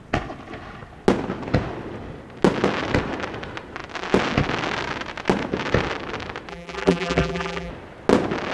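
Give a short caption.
Aerial firework shells bursting, with crackling between the bangs. One sharp bang opens it and a few bursts follow.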